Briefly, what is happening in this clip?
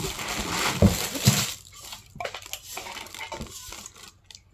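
Rustling and handling noise with a few soft knocks as an aluminium drinks can is turned over in the hands.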